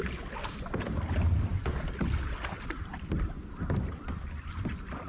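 Kayak paddle blades dipping and pulling through calm water in repeated strokes, each a short splash and trickle of drips, over a low rumble.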